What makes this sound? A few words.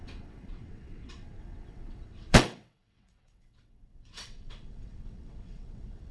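rifle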